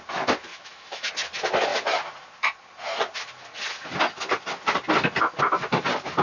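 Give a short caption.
Sped-up clatter of irregular knocks, clicks and rustles as someone rummages through tools and boxes searching for dowels.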